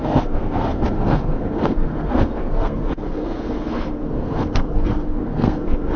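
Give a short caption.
Close-miked chewing of soft, crunchy packed frost ice.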